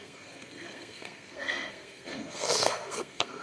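A child's breathy mouth noises while eating pasta from a spoon: a few short, noisy breaths against a quiet room, the loudest a little before the end.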